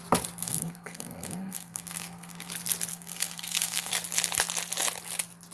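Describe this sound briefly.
Clear plastic wrapper around a stack of trading cards crinkling and tearing as it is pulled open by hand, a dense, irregular run of crackles throughout. A faint steady hum runs underneath.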